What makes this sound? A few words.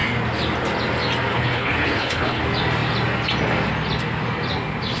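bird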